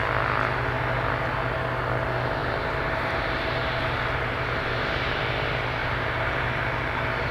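Embraer E175's twin GE CF34 turbofan engines running steadily at taxi power: a continuous rush with held steady tones in it.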